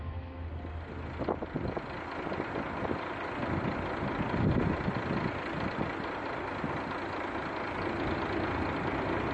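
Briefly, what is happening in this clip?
Kashima Rinkai Railway diesel railcar running past and pulling away down the track, its engine drone and wheel noise building to a peak.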